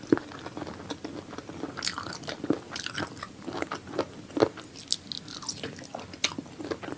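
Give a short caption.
Close-up mouth sounds of chewing cooked chicken feet: many small wet clicks and chewing noises.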